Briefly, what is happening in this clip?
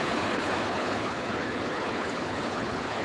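Surf washing onto a beach.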